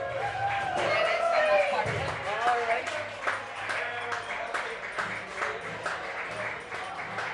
Joys Entry, Belfast, UK - The Entries
Recording of a cover band playing at Jailhouse, outdoor crowd, laughter, chatter, yells, passers-by, glassware, pub ambience, instruments, singing.
Ulster, Northern Ireland, United Kingdom, 27 March 2022, 17:31